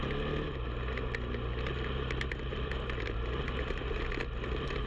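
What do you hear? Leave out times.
Honda TRX450 quad's single-cylinder four-stroke engine running under throttle while riding, heard close from a camera on the handlebars. The engine pitch shifts with the throttle.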